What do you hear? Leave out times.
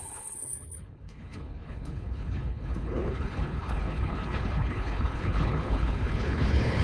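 Metal lathe turning a steel truck axle shaft, the motor and spindle running while the cutting tool shaves the steel into chips.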